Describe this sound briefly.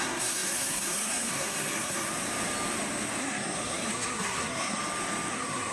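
JR West 583-series electric train standing at the platform with its on-board equipment running: a steady hum and whir.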